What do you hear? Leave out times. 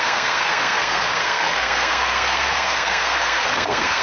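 Torrential rain pouring onto a paved street.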